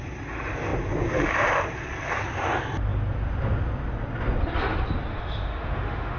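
Heavy truck's diesel engine running under load as it pulls up a steep hairpin bend, with a steady low rumble. The sound changes abruptly about two and a half seconds in.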